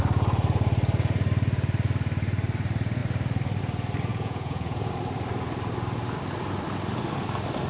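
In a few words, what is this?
motorbike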